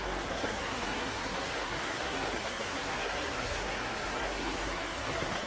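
Steady wash of sea surf breaking on the beach, with a low rumble underneath that fades about four and a half seconds in.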